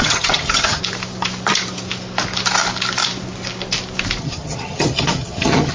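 A paddle mixer scraping and knocking in a bucket of freshly mixed wet concrete: an irregular run of sharp clicks and gritty scrapes, with a few heavier knocks near the end as the paddle comes out of the bucket.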